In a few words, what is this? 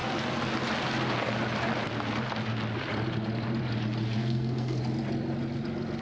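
car engine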